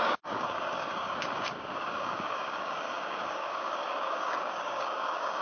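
Steady rushing air noise from a homemade melting furnace's electric blower fan. It is broken by a split-second dropout just after the start, and a couple of light clicks come about a second in.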